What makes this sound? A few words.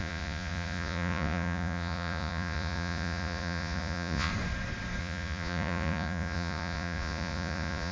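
truck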